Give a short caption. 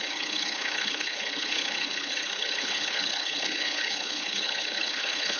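Gouge cutting the outside of a spinning mimosa bowl blank on a wood lathe: a steady hiss of shavings over the lathe motor's hum.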